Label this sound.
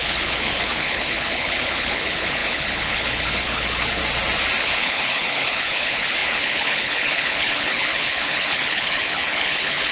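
band saw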